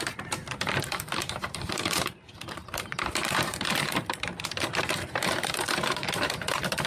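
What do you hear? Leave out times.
Stiff clear plastic blister packaging crackling and clicking as fingers press it and peel open its plastic wrapping. It is a dense run of sharp crinkles and taps.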